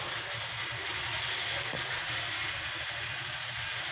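A steady low machine hum with an even hiss, and a single sharp click about two seconds in.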